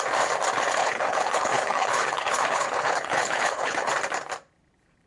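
Small hard team-logo discs being shaken and stirred by hand in a container for a random draw, a dense continuous rattle and clatter that stops suddenly about four and a half seconds in.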